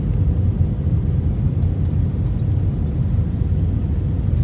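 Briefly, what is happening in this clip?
Steady low rumble of engine and airflow noise inside an airliner cabin on final approach, moments before touchdown.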